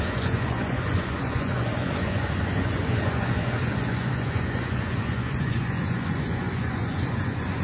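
High-pitched insects chirring in a rapid, even pulse, steady throughout, over a low background hiss.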